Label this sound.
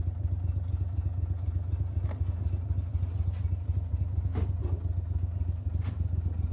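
boat motor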